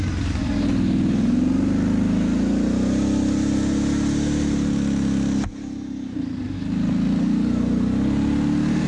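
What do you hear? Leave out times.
ATV engine running under way, its pitch rising and falling with the throttle.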